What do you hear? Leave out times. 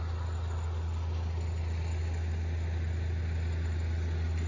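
A tracked excavator's diesel engine running at a steady idle, a constant low hum broken by a few brief gaps.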